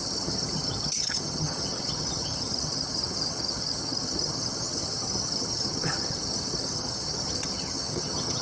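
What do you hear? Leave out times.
A steady, high-pitched insect chorus. A few short sharp clicks or knocks sound over it.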